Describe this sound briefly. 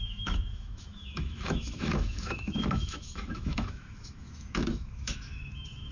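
Loaded shotgun shells being set one at a time into a shell holder, bases alternating: a long run of irregular sharp clicks and knocks, with a few brief scrapes between them.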